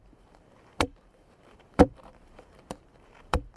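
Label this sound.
hatchet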